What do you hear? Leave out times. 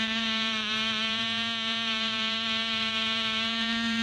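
Cox .049 two-stroke glow engine of an E-Z Bee Sport model plane running at full speed: a steady, high-pitched buzz that wavers slightly in pitch.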